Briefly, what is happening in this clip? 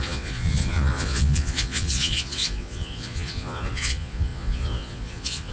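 Close handling sounds of a quail egg being cracked and picked open with rubber-gloved fingers.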